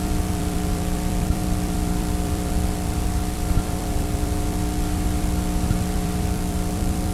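Steady electrical mains hum with several tones, under an even hiss, with a few faint clicks about one and a half, three and a half and five and a half seconds in.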